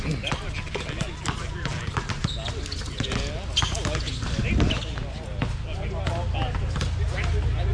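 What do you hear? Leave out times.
A basketball bouncing repeatedly on an outdoor hard court during a game, in short irregular runs of dribbles, with players' voices in the distance.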